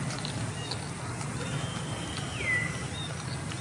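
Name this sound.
ambience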